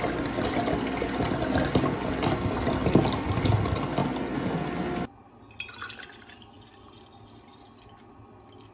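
Juice pouring from a slow juicer's spout into a plastic pitcher, a steady splashing stream. About four and a half seconds in it cuts off suddenly to a much fainter pour of juice into a glass jar.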